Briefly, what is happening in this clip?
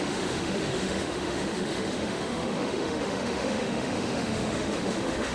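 Loaded freight cars (covered hoppers and boxcars) rolling steadily past on the rails, wheels clattering over the track.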